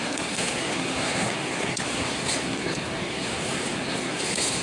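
Nettle stems and leaves being picked from a bush by hand: faint rustling with a few sharp little snaps, over a steady outdoor hiss.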